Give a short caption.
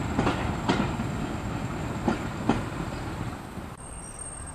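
Passenger coaches rolling past, their wheels knocking irregularly over the rail joints.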